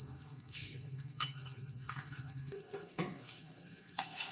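A steady high, rapidly pulsing insect-like trill runs throughout. About four seconds in, hot oil starts to sizzle as an egg-coated shami kebab goes into the frying pan.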